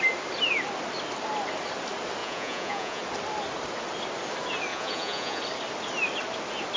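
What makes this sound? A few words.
bird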